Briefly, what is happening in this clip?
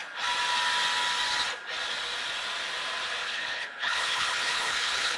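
A Mutoh ValueJet 1638 wide-format inkjet printer printing a bidirectional alignment test pattern.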